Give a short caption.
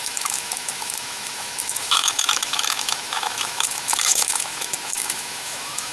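Scattered small clicks, taps and light clatters of the clamp-on current probe's plastic housing and jaw parts being handled and pressed back together.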